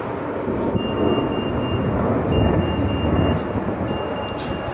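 Twin-engine widebody jetliner climbing out overhead just after takeoff: a loud, deep jet-engine rumble that swells to its loudest about two and a half seconds in, then eases a little.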